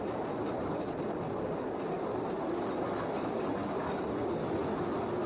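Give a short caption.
Postojna Cave narrow-gauge tourist train running along its track, a steady rumble and clatter of wheels on the rails.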